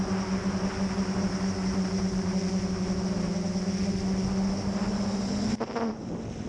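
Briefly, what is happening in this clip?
Quadcopter's electric motors and propellers heard close up from the onboard camera: a loud, steady buzzing hum that wavers in pitch with the throttle. It briefly drops away and comes back several times, as the throttle is eased off and opened again.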